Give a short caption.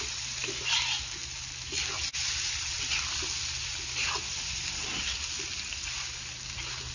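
Rice frying in a wok, sizzling, with a metal spatula scraping and tossing it against the pan.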